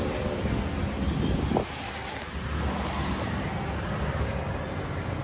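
Steady rumble of street traffic with wind buffeting the microphone, and a brief rising whine about one and a half seconds in.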